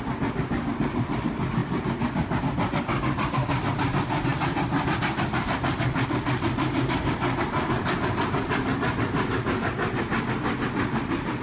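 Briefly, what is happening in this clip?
NSW C36-class steam locomotive 3642 passing with its train of passenger carriages: a dense, rapid clatter of wheels on the rails with some steam hiss.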